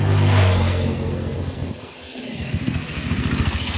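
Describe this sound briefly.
Road traffic: a motor vehicle's engine running close by.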